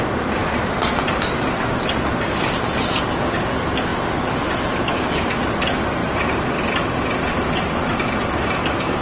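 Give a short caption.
Puppies playing and wrestling with toys: scattered, irregular soft clicks and taps over a steady hiss.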